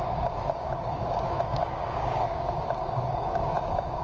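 Wind rushing over a handlebar-mounted camera's microphone while riding a road bicycle, with the rumble of the tyres on the asphalt: a steady noise with no distinct events.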